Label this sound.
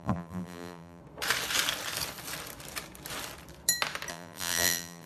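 ice cubes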